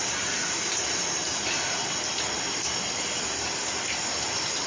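Bathroom sink tap running in a steady stream.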